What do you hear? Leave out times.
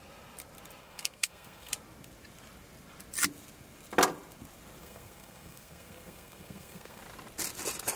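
Hands handling camp cooking gear: a few sharp metallic clicks and taps of utensils set down and picked up.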